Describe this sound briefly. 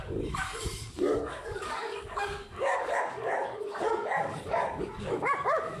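Many dogs barking and yipping together in a busy, overlapping chorus.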